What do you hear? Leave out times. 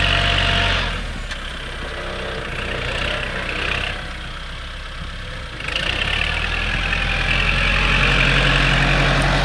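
A Kubota farm tractor's diesel engine runs steadily under load while pulling a disc plough through dry soil.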